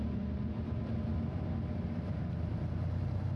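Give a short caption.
Heavy diesel engine of a tracked armoured vehicle running continuously, its note rising and falling several times over a steady whine.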